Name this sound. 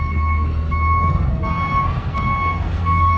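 backup alarm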